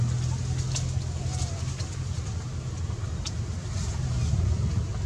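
Steady low rumble of an engine running nearby, with a few faint short chirps and a couple of sharp clicks over it.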